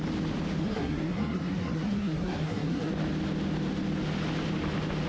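Motorboat running at speed: a steady, even engine drone mixed with the rush of spray off the hull and wind.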